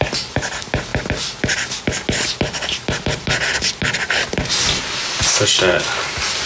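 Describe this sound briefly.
Stylus tip tapping and ticking on a tablet's glass screen during handwriting.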